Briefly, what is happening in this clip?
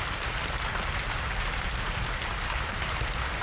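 Steady rain falling, with scattered sharp pops and crackles of a wood campfire.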